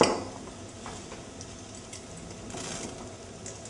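A single sharp clank of metal cookware just after the start, ringing briefly. After it, diced pancetta frying gently in a pan gives a faint crackle with scattered light ticks.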